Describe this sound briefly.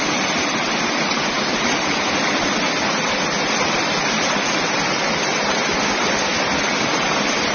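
Small mountain-river waterfall pouring over rock into a deep plunge pool, a steady, even rush of water.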